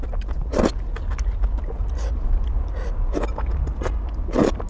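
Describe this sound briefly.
Close-miked eating sounds of a person slurping and chewing thick noodles: a string of sharp wet mouth clicks, smacks and short slurps, over a low steady hum.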